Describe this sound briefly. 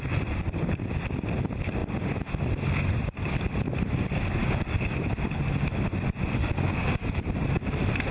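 Strong wind buffeting the microphone, steady and loud, over the rush of choppy water and the low drone of the camera boat's engine.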